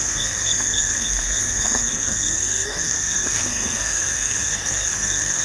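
Night chorus of crickets trilling steadily, one high-pitched trill dominant and breaking off briefly a couple of times.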